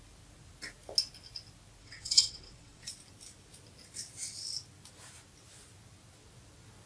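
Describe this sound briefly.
Sparse small clicks and clinks of hands handling the X-axis gantry parts of an Ender 3 Pro 3D printer while its drive belt is being fitted.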